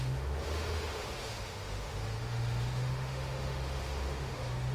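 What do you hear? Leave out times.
Diesel engines of fire trucks running steadily under pumping load, a loud deep drone.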